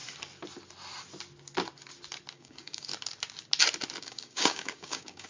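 Baseball card pack wrapper crinkling as it is handled and torn open, with two louder crackling rips about four seconds in and again a second later.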